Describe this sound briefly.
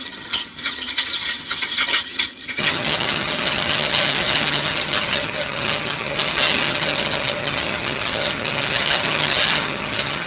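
Inside a travel trailer being towed down the road.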